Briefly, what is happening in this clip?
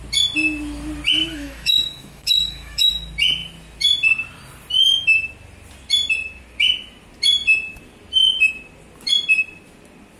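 Javan bush lark (branjangan) singing a long run of sharp, high repeated notes.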